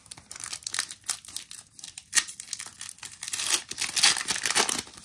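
Foil Pokémon card booster pack wrapper crinkling and tearing as it is torn open and handled, a run of quick irregular crackles that grows louder in the second half.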